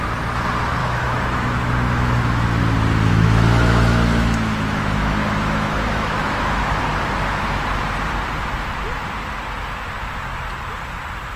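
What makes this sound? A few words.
vehicle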